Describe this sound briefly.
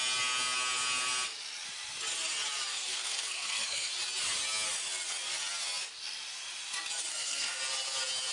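Angle grinder cutting through the rusted steel of a Craftsman mower deck: a loud, harsh grinding hiss, the motor's whine sagging and rising as the disc bites and eases, with a few brief let-ups.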